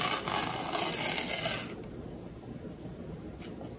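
Protective paper backing being peeled off a clear acrylic sheet: a rustling, tearing hiss for about two seconds.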